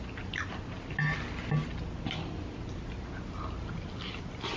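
A spoon tapping and drizzling wet sauce over a crispy fried chicken drumstick, with a few short clicks and drips. Near the end comes a soft bite into the fried chicken.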